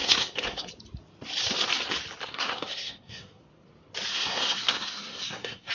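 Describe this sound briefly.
Paper and cardboard being handled.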